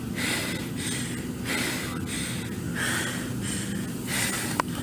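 A person breathing hard and fast close to the microphone, a loud breath about every half second to second: the wearer winded after exertion and smoke.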